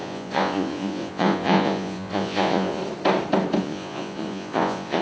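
Pen or stylus knocking and rubbing against an interactive whiteboard while writing: a string of irregular short knocks, roughly two a second.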